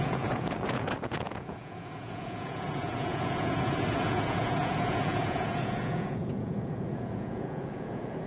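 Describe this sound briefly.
Automatic car wash heard from inside the car: a loud low rushing.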